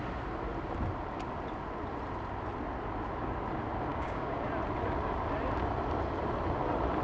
Berlin: Vermessungspunkt Maybachufer / Bürknerstraße - Klangvermessung Kreuzkölln ::: 18.01.2011 ::: 16:51